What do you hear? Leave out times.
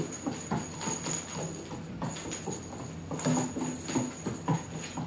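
Small bell on a hanging plush toy jingling almost continuously as a Shetland Sheepdog puppy bats and tugs at it.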